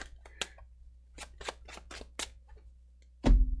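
Tarot cards being shuffled and handled: a quick series of sharp card snaps and taps, about nine in the first two and a half seconds. A woman's voice comes in near the end.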